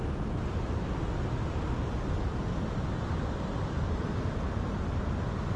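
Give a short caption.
River water rushing steadily past a rocky bank.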